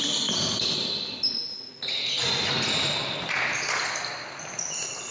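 A basketball being dribbled and bounced on the court floor during a game, a few sharp bounces mixed with players' footsteps and short high squeaks.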